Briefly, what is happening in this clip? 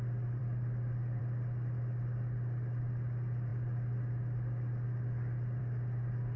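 Steady low electrical hum picked up by the microphone, unchanging and with no speech over it; the speaker puts the hum down to a newly fitted microphone.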